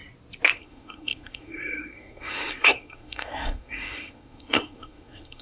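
Close-miked kisses: three sharp lip-smacking kisses about two seconds apart, with soft breathy mouth sounds between them.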